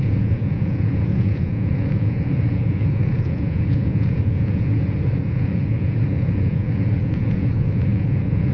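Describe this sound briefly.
Road and engine noise of a moving car heard from inside the cabin.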